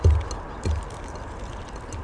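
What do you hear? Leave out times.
Irregular small sharp clicks of a bullfinch and a greenfinch pecking and cracking seeds in a terracotta dish on a wooden bird table, over a steady low background rumble.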